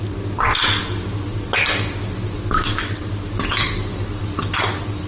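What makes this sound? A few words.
water bubbles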